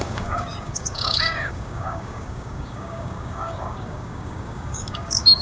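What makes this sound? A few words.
bird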